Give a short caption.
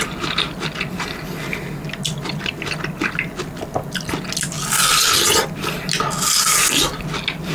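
Close-miked eating sounds of a person chewing young coconut: soft chewing with scattered small wet clicks.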